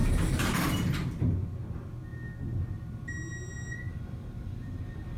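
Elevator doors sliding shut, closing with a knock about half a second in. The geared traction elevator then starts down: a low hum, with a thin high-pitched whine that comes and goes.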